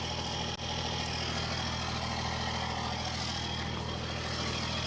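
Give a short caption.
Dodge Ram 2500's 24-valve Cummins turbo-diesel idling steadily, heard close under the truck through a dump exhaust: an open pipe with no tip that ends just ahead of the rear axle.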